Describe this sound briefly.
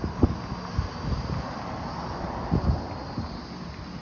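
A car horn sounding.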